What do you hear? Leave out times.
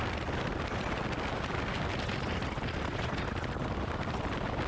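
Motorcycle riding noise at road speed.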